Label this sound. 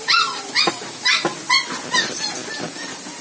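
puppy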